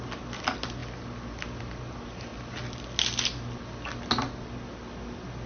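Crab leg shells cracking and snapping as they are pulled apart by hand: a few faint clicks, then a short crackling burst about three seconds in and one more snap about a second later. A steady low hum sits underneath.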